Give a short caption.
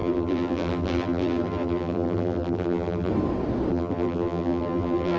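Steady rumble of wind and sea on a container ship in heavy storm seas, with a faint steady hum underneath.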